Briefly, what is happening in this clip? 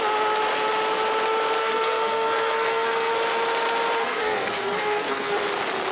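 A 1000 cc superbike's engine at full throttle at racing speed, with wind rushing hard over the onboard microphone.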